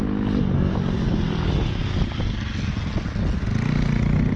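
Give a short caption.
Several motorcycles riding a low-speed cone course, their engines repeatedly revving up and dropping back in pitch, over steady wind rumble on the microphone.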